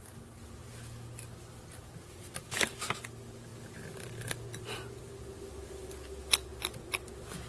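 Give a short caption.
Fly-tying scissors and tools giving scattered light clicks and snips as the tying thread is tied off and cut at the vise, over a faint steady hum.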